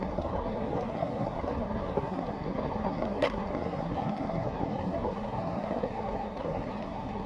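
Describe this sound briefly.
Cheap electric kettle at a rolling boil, heard through a contact microphone on its stainless steel base: a dense, steady bubbling rumble.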